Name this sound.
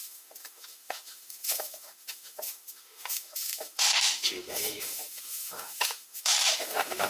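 voice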